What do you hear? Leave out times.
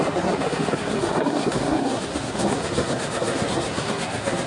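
Small Robinson piston helicopter running steadily on the ground at idle, engine humming and main rotor turning.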